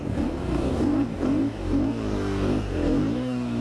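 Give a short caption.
KTM dirt bike engine revving as the bike pulls away and rides up a soft sand track.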